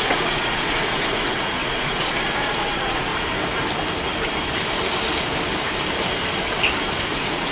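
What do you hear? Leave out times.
Steady hiss of heavy rain mixed with battered banana pieces sizzling in hot oil in a wok.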